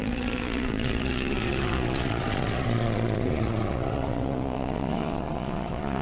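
Helicopter passing overhead: a steady engine and rotor drone with several humming tones, its pitch sinking slightly over the last few seconds.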